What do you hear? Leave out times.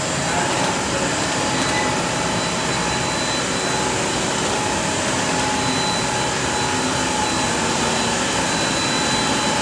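Instant-noodle production-line machinery running: conveyors and dough-sheeting rollers making a steady whirring noise with a thin, high, constant whine over it.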